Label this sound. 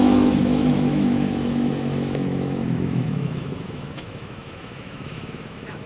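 vehicle engines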